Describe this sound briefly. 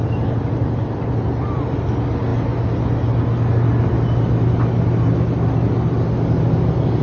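A steady low engine drone.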